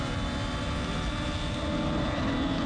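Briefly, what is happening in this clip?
Motorcycle engine heard from on board at a race track, with wind noise.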